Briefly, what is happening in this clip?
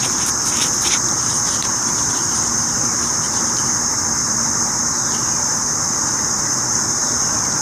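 Steady high-pitched chorus of insects.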